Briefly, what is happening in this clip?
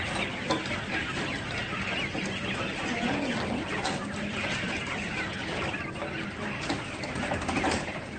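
A cage of young Japanese quail keeping up a continuous chorus of small calls and chirps, broken by a few sharp knocks.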